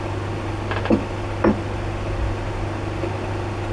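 Two sharp wooden knocks, about half a second apart, the second louder, as a loose wooden upright is moved and set down on a plywood base, over a steady low hum.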